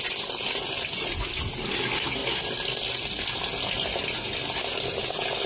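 Tap water pouring in a steady stream into a metal pot of raw in-shell peanuts, splashing over the nuts as they are rinsed.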